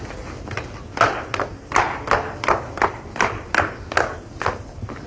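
Footsteps going quickly down a flight of outdoor stairs: about ten even steps, roughly three a second, starting about a second in and stopping near the end.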